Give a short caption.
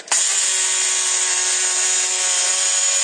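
Cordless DeWalt circular saw cutting MDF.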